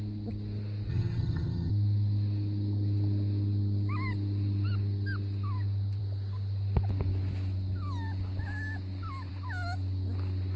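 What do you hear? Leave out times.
Puppies whimpering and yipping in many short high cries, in two spells, over a steady low mechanical hum.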